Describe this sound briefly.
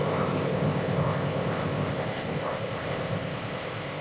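Bucharest Metro train running in a tunnel, heard from inside the carriage.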